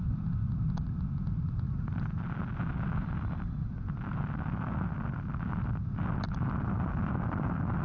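Wind buffeting the microphone of a helmet-mounted action camera while cycling, a steady low rumble, with a hiss of road or traffic noise swelling from about one and a half seconds in until near the end, and a few faint clicks.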